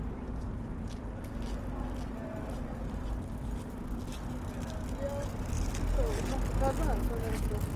Frederiksholms Kanal, København, Denmark - Canal cyclists and pedestrians
Cyclists, pedestrians and cars passing in front of recorder. Busy side street with bus lane. One can hear voice of a guide from tourist boat
Bruits de cyclistes, piétons et voitures en face de l’enregistreur. Rue passante à gauche, avec une voie de bus. On peut entendre des commentaires en provenance d'un bateau de touriste à la fin de l’enregistrement
28 March, 16:16